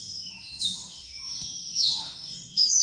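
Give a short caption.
Caged blackthroats (black-throated canaries) chirping.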